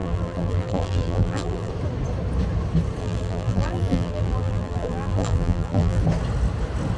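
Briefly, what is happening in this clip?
Passenger train running along the track, heard from inside a coach.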